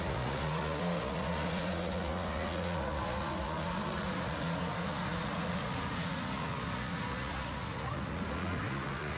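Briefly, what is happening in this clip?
Ford Mustang drag cars idling with a deep, steady rumble at the starting line.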